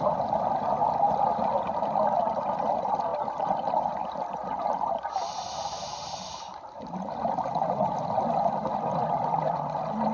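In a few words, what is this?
scuba regulator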